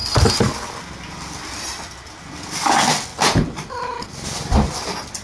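Domestic cat meowing loudly a few times, with a couple of dull thumps, one about half a second in and one near the end.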